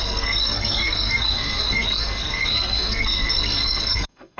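A chorus of frogs chirping rapidly over a steady high insect drone and a low rumble. It cuts off abruptly near the end, followed by two faint clicks.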